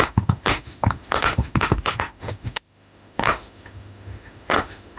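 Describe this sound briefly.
Silicone push-pop fidget toy (a pop-it) with its bubbles pressed in by fingers: irregular runs of short, sharp pops broken by brief pauses.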